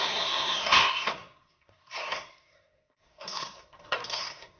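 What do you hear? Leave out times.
Electric drill boring a 3/4-inch hole up through the steel winch bumper plate: two long runs of the drill under load, each with a high whine that wavers in pitch. After them comes a string of short ratchet strokes as a 9/16 socket on an extension, fed through the new hole, tightens a rear winch mounting bolt.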